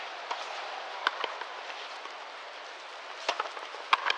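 Sharp smacks of a frontenis rally, the rubber ball struck by rackets and hitting the frontón wall: one crack about one and a half seconds in, then several in quick succession near the end.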